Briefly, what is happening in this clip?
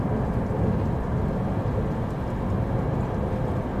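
Continuous deep rushing noise from a sleep white-noise track, weighted toward the low end with little hiss.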